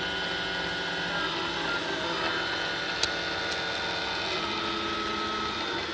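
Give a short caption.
Desktop filament 3D printer printing.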